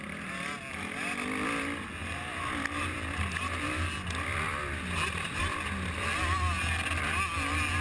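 Honda 250 motocross bike's engine revving hard under acceleration, its pitch rising and falling over and over as the rider works the throttle and shifts along the dirt track.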